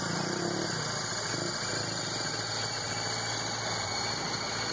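Motor vehicle engine idling steadily close by.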